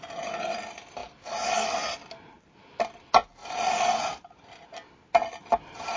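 Chisel bevel in a roller honing guide being pulled back across 100-micron abrasive film on glass. It comes as several scraping strokes, each about a second long, with a few light clicks between them as the guide is reset. The strokes flatten the primary bevel at 25 degrees.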